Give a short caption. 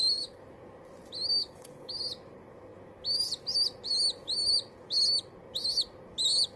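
Pigeon squab squeaking loudly to beg for food, still hungry after a big feed.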